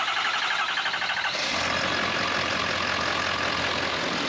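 2013 Ford 6.7 Power Stroke V8 turbo-diesel cranking on the starter in a fast, even rhythm for about a second and a half, then firing and settling into a steady idle. This is its first start after fitting a Ford Performance 15-style turbo retrofit.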